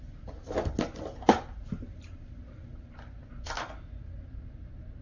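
A chicken breast jerky treat being handled by hand: a few short, irregular crinkly rustles and snaps, the sharpest about one and a half seconds in.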